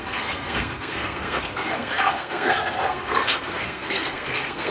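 Continuous mechanical clatter with irregular clicks and metallic knocks, in a loom workshop where loom parts and bolts are being handled.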